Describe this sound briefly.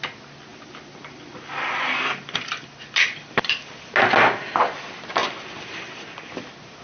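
A rotary cutter and acrylic ruler handled on a cutting mat.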